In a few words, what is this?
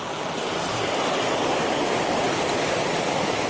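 ocean surf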